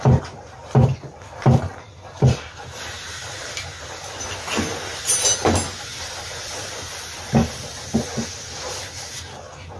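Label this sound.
stirring stick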